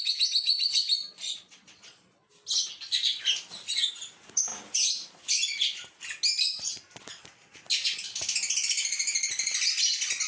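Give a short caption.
Black-eyed albino lovebirds chattering.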